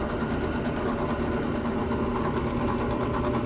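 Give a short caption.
Electric drill motor running steadily while a hole is bored into a wooden blank, with a few sharp clicks.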